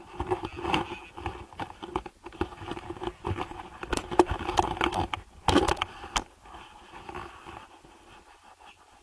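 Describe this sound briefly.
Wind buffeting an action camera's microphone in paraglider flight: a steady rush that swells and eases. Scattered clicks and knocks come from the camera and its mount being handled.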